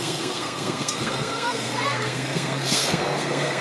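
Heavy military diesel engines idling with a steady low hum, heard outdoors under a noisy background.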